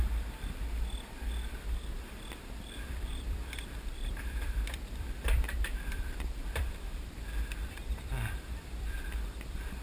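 A mountain bike rolling down a dirt and gravel road: low rumble of wind and tyres on the action camera's microphone, with scattered clicks and rattles, the sharpest a little past halfway. Faint, evenly repeated high chirps run underneath.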